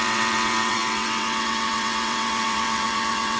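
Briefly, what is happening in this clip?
Air-conditioner condenser's compressor running with a steady hum, over it a steady whistle from the compressor's internal pressure relief valve venting. The condenser fan is stopped by a failed dual run capacitor, so head pressure has climbed until the relief opened, and the compressor is getting very hot.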